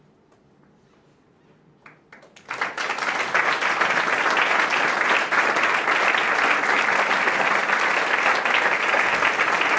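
Small audience applauding: a near-quiet pause with a few faint clicks, then clapping breaks out suddenly about two and a half seconds in and stays dense and steady.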